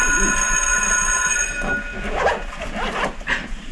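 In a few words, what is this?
bell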